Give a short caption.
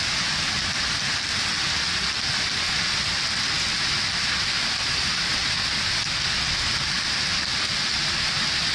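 Heavy rain falling steadily, a dense even hiss of drops with a few single louder drop hits now and then.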